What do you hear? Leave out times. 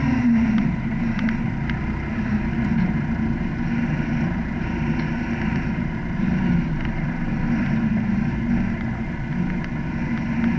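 Off-road vehicle's engine running at low speed over rough ground, its pitch rising and falling with the throttle, with occasional knocks.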